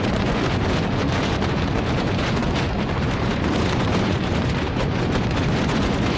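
Loud wind buffeting a microphone held out of the window of a moving passenger train, over the train's steady running noise on the rails.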